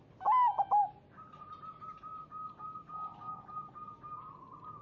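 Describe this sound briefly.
Zebra doves (perkutut) cooing: runs of rapid, evenly pulsed coos.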